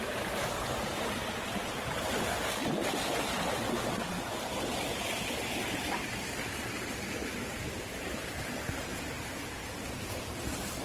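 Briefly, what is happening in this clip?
Small stream running over a shallow riffle, a steady rush of water.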